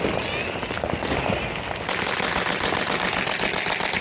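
Fireworks going off in a rapid string of bangs and crackles, scattered pops at first, then a dense, fast rattle from about halfway through.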